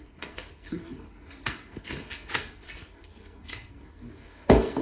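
Two people eating rice and chicken curry by hand from metal plates, making short, irregular wet smacks and clicks of fingers, lips and chewing. One loud thump comes near the end.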